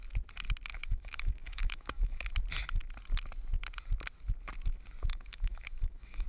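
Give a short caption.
Rain striking the action camera's housing, a dense, irregular crackle of drop hits, over low thumps and jolts from the wearer running on wet mud.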